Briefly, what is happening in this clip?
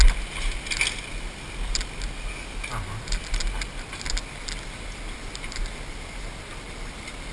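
Steady low rumble of wind and tyres rolling on pavement, picked up by a helmet-mounted camera on a mountain bike ride. Scattered light clicks and rattles from the bike run through it.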